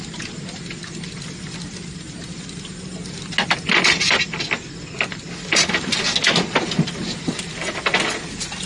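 Fishing tackle being handled as a rod is lifted out of its rack: a run of irregular sharp clicks and knocks, about ten in all, from about three seconds in until near the end, over a faint steady low hum.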